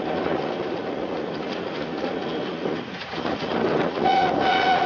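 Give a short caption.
Steam locomotive working a passenger train toward and past the listener.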